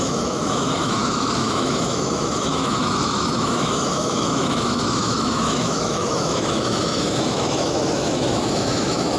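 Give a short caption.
Propane roofing torch burning steadily as it heats the underside of a roll of torch-on cap sheet: a loud, even rushing of flame.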